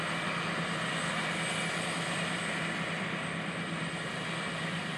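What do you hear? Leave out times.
Self-propelled forage harvester chopping corn.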